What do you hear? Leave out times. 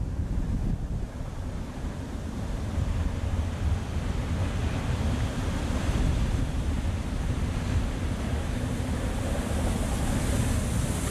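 Narrow-gauge steam locomotive hauling a passenger train, approaching and passing close by, its running noise growing louder, with wind buffeting the microphone.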